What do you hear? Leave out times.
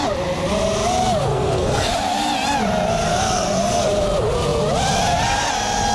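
Electric motors of an FPV racing quadcopter whining, the pitch rising and falling constantly with the throttle as it flies.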